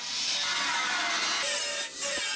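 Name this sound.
angle grinder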